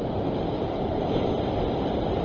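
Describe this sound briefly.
Steady rushing of wind buffeting the microphone, mixed with the wash of sea surf.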